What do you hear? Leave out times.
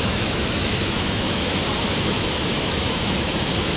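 Steady, unbroken rush of mountain-stream water flowing over rocks.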